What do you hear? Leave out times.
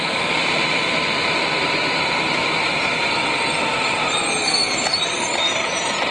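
A 1996 Nova RTS transit bus's Detroit Diesel Series 50 four-cylinder diesel and Allison transmission running under way, heard from on board. The drive noise is steady.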